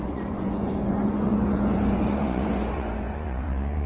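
A motor vehicle's engine hum swelling and fading as it passes by, over steady city street noise.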